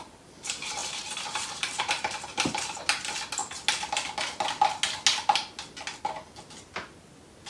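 A stir stick rapidly clicking and scraping against the inside of a plastic cup as acrylic paint is mixed with pouring medium to thin it, heard as a faint run of quick light taps that stops about a second before the end.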